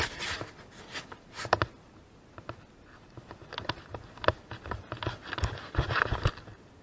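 Handling noise as a fishing rod and line are worked to land a fish on wet sand: irregular knocks, clicks and short rustling scrapes, the loudest knock coming just after the start.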